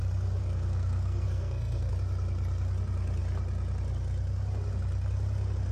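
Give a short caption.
1944 Willys Jeep's four-cylinder Go Devil flathead engine running steadily while the jeep drives along a rocky dirt trail.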